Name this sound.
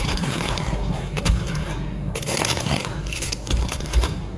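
packaging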